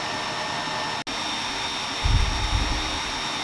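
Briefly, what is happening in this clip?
Algolaser Alpha 22W diode laser engraver running an engrave: a steady airy hiss with a few high whining tones.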